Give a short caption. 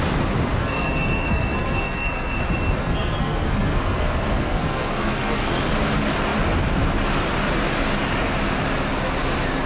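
Class 170 Turbostar diesel multiple unit 170631 running into a station and drawing to a stand, with a steady rumble from its diesel engines and wheels.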